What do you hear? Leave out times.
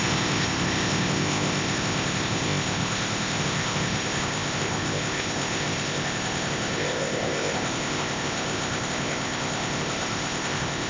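Steady loud drone of running industrial plant machinery.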